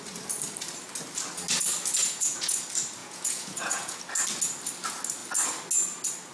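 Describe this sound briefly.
Dogs play-fighting: scattered clicks and scuffles, with a few brief dog whines.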